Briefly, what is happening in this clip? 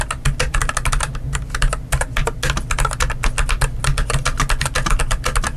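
Typing on a James Donkey S2 low-profile mechanical keyboard with Gateron Brown low-profile 2.0 switches and PBT low-profile keycaps.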